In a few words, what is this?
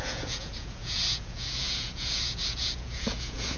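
paintbrush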